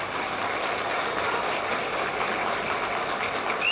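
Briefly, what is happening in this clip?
Crowd clapping, many hands at once.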